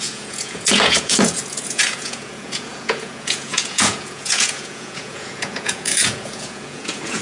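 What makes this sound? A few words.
crinkling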